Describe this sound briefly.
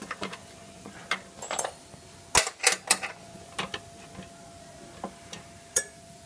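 Spanner with a ratcheting end clicking as it turns a nut on a bolt.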